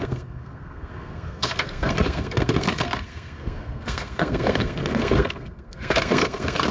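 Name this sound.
cables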